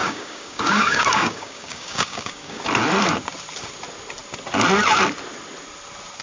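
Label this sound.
breathing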